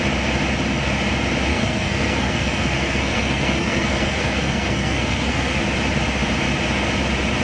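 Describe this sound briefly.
Piper PA-28 Archer's four-cylinder Lycoming O-360 engine and propeller running steadily in flight, heard from inside the cabin as an even drone.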